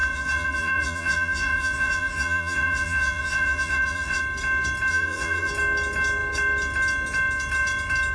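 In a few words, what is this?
crossing bell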